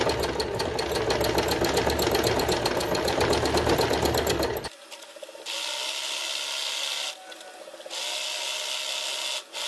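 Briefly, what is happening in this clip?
Domestic sewing machine stitching free-motion embroidery, running in start-stop bursts of rapid needle strokes.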